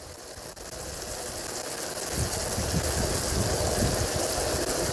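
Mushrooms sizzling in a pan on a camping stove: a steady hiss that fades in over the first couple of seconds.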